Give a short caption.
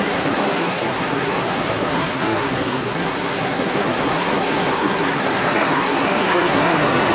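Ocean surf breaking and washing up a sandy beach.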